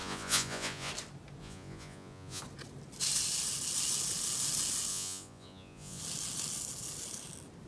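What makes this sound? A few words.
beads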